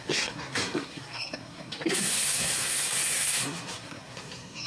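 Mouth noises made by a person with a book held up to his lips: a few short vocal sounds, then about two seconds in a sharp start into a loud hiss of breath that lasts about a second and a half and stops.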